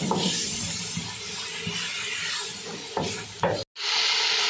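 A wooden spatula stirring chicken and vegetables in a hot wok, over a steady sizzle, with a few knocks of the spatula against the pan. After a short break, a louder sizzle as liquid seasoning is poured into the hot wok.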